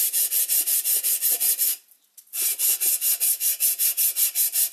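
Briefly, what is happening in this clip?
Cast-iron Stuart S50 soleplate casting rubbed back and forth on emery paper over a surface plate in fast, even strokes, lapping its base flat to find and take down high spots.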